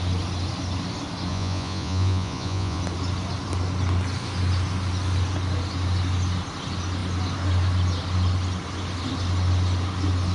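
A motor running with a steady low hum that swells and fades in level every second or so.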